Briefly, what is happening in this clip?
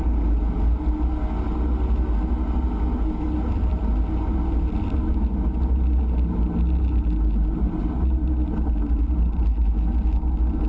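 C5 Corvette race car's V8 engine running hard at track speed, heard from inside the stripped cabin over a heavy low rumble, its pitch rising and falling a little with the throttle.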